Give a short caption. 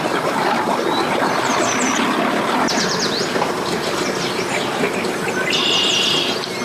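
Outboard boat motors running slowly in a steady wash of noise.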